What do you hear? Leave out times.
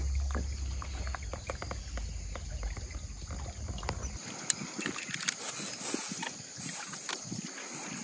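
Riverside ambience.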